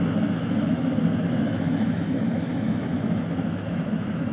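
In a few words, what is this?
barge engine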